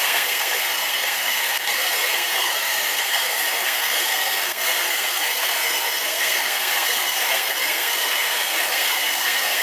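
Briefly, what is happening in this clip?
Steady, even rushing noise of jet aircraft in flight.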